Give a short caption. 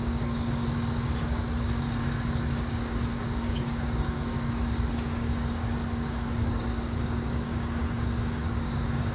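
Steady outdoor background sound: a constant low hum with a steady high-pitched buzz above it and a faint rumble.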